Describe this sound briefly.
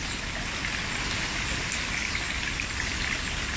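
Wind rustling through palm fronds and garden foliage, a steady hiss with faint small crackles, over a weak low rumble of wind on the microphone.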